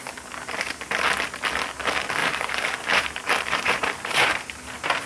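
Clear plastic bag crinkling and rustling in irregular bursts as it is handled and unfolded.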